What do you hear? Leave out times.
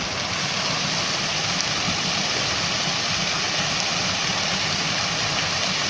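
Water falling in thin streams over a mossy stone weir and splashing onto rocks below: a steady rushing hiss.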